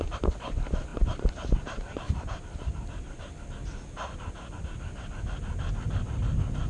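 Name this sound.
dog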